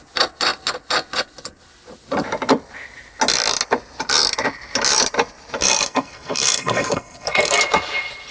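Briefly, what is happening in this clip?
Ratcheting wrench clicking as it tightens the nuts on a steel canopy bracket's mounting bolts. A few scattered clicks come first.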